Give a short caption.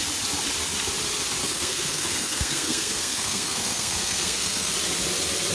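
Thin waterfall falling free from a rock ledge and splashing onto the rocks and pool below: a steady hiss of falling water and spray that grows a little louder as the microphone moves in behind the falling water. A few brief taps late on.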